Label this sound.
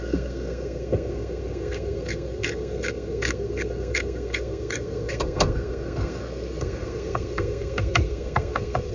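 frying pan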